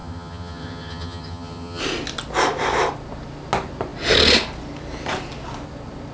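A few breathy huffs, then one louder sharp exhale about four seconds in, with faint small clicks of hand tools on a phone.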